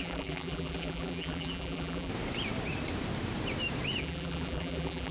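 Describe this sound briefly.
Near quiet: a small bird chirps faintly in short squeaky notes several times, with a few soft clicks.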